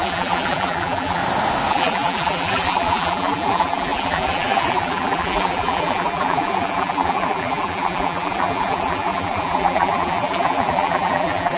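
Steady rushing of river water spilling over a low weir, with a single sharp tick near the end.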